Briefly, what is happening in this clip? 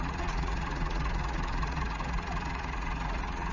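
A Massey Ferguson tractor's diesel engine idling steadily.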